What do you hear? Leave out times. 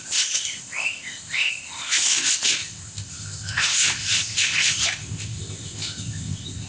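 Outdoor ambience.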